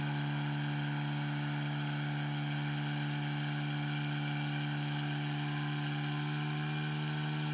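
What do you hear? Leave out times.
Portable fire pump engine running hard and steady while pumping water out through the hose lines to the nozzles.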